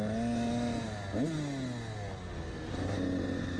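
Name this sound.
dirt bike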